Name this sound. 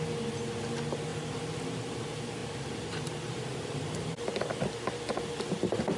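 carburetor parts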